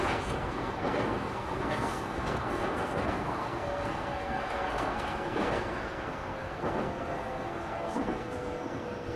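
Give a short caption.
Interior running sound of a JR East E233 series electric train's motor car.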